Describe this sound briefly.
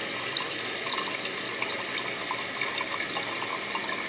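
An American Standard Cadet 3 dual-flush toilet's fill valve refilling the tank after a half (liquid-waste) flush: a steady hiss of water rushing in, with light bubbling.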